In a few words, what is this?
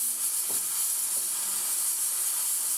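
steam locomotive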